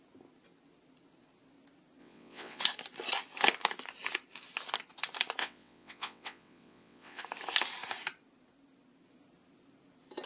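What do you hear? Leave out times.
Clear plastic cellophane wrapper on a candy tin crinkling and tearing as it is handled and pulled off. It comes in several bursts of crackle.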